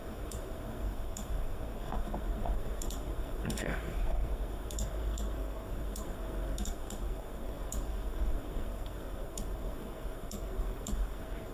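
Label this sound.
mouse click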